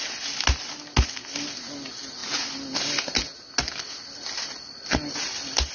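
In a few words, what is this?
sickle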